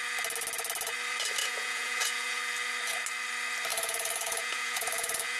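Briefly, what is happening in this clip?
Hand metalwork on a sheet-steel patch piece for a fuel tank.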